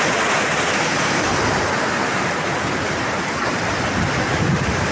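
Floodwater of a swollen river rushing past, a steady noise of moving water that eases slightly over the first couple of seconds.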